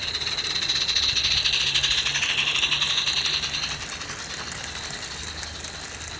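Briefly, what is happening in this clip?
A garden-railway model locomotive and a long train of small wooden slate wagons rolling past on the track, with a fast, fine rattle of wheels on rail.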